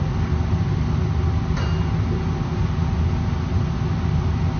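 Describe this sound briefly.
Steady low rumble of a commercial kitchen's exhaust hood and gas wok burners, with a steady hum and a few scattered clicks of cookware.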